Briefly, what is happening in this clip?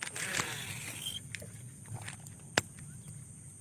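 Baitcasting reel in use: three whirring passages that fall in pitch, with several sharp clicks of the reel between them, over a steady high insect drone.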